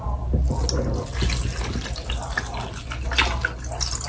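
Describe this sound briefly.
Chicken broth pouring from a carton spout onto cabbage in a pot.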